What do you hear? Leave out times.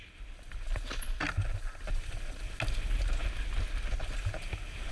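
Downhill mountain bike running fast down a dirt trail: a steady rumble of wind on the microphone and tyres over the ground, with sharp knocks and rattles from the bike over bumps.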